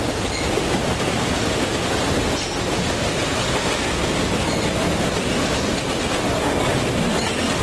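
Freight train of autorack cars rolling past: a steady, unbroken noise of steel wheels running on the rails.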